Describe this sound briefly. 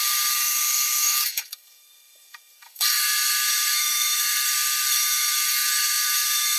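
Metal lathe turning an aluminium bar, cutting tool on the work: a steady whine of several high tones.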